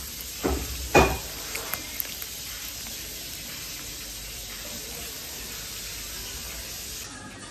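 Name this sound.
pouring water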